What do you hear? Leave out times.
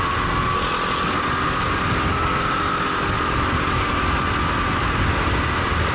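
Racing kart's Honda GX270 single-cylinder four-stroke engine running hard in a race.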